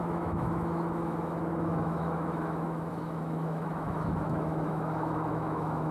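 Robin R3000/140 light aircraft's single piston engine and propeller droning steadily as it flies overhead, one constant low tone. Two short low thumps come about half a second in and just past four seconds.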